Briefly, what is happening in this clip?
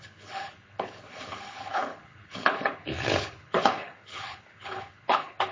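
Dry, toasted vermicelli being stirred and scraped around an aluminium cooking pot with a utensil, in a continuous, irregular run of rubbing, scraping strokes.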